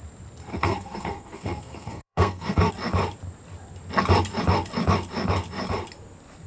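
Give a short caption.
Grinding stone (nora) rubbed back and forth over sugar on a flat stone slab (shil): a gritty rasping in irregular runs of strokes as the sugar is ground to powder.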